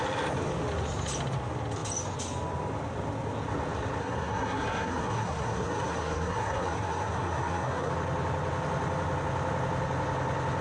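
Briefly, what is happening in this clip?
Nissan Diesel city bus's diesel engine heard from the cabin floor.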